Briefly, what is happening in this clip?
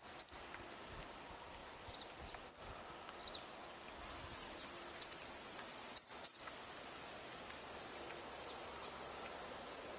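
Steady high-pitched insect drone from cicadas or crickets.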